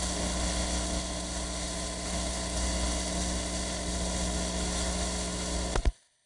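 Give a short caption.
Steady electrical hum and buzz made of several held tones.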